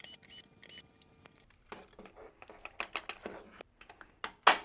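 Cordless Ryobi drill-driver running in short pulses, about four a second with a whine, for about the first second as it backs a screw out of the gel blaster's plastic gearbox shell. Then plastic parts click and knock as the gearbox is handled and pulled out, with one sharp loud clack near the end.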